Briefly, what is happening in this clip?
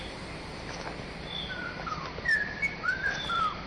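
Birds calling, a field recording played slowed down.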